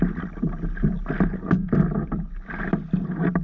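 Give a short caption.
Water sloshing and slapping against a stand-up paddleboard close to the microphone, with paddle strokes through the water and frequent small irregular knocks and splashes.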